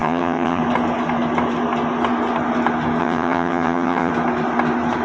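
Seth Thomas pendulum clock's verge escapement ticking in an even tick-tock, the crutch foot opened up so the pendulum leader wire has room to swing from side to side and keep the clock running. A steady low hum lies under the ticks.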